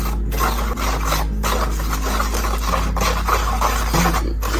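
Tile grout and water being stirred slowly in a mixing container, a continuous scraping and rubbing in uneven strokes as the mix thickens.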